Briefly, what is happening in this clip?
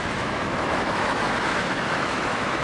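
Steady street traffic noise from a busy road and tram line.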